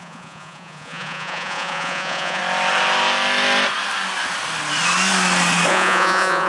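Rally car approaching hard, its engine note climbing steadily, dropping abruptly about three and a half seconds in, then rising again and loudest as the car passes close by near the end.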